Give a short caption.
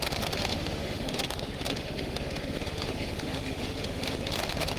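Mini bike's small engine running as it rides, loud and close on a helmet-mounted microphone, with frequent short knocks and rattles throughout.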